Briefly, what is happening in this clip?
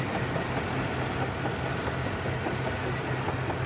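Caterpillar crawler bulldozer's diesel engine running steadily as the machine pushes soil with its blade, a constant low drone under dense mechanical noise.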